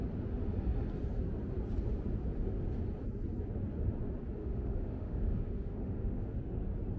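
Steady low rumble of a long metro escalator running, with no clear tones or breaks.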